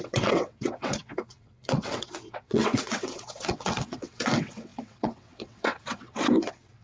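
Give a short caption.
Cardboard shipping box being opened by hand: flaps bent back and scraped, with irregular thunks and knocks of cardboard and its contents.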